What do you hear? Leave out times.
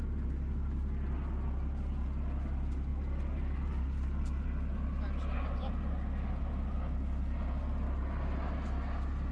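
Porsche 981 Spyder's 3.8-litre flat-six idling steadily, with rustling and a few sharp clicks as the fabric roof is folded down by hand.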